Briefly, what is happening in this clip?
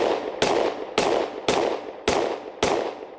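Sig Sauer M17 9mm service pistol firing full-power 124-grain NATO rounds in a steady string.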